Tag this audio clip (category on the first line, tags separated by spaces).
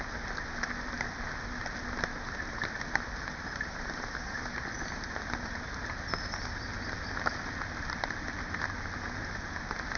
Soundscapes > Nature
sound-installation nature natural-soundscape modified-soundscape raspberry-pi alice-holt-forest Dendrophone artistic-intervention phenological-recording data-to-sound soundscape weather-data field-recording